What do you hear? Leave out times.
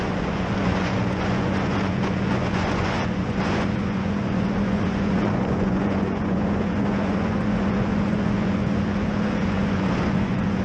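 Yamaha MT-07's parallel-twin engine with an Akrapovic exhaust running steadily under way, with wind noise on the microphone.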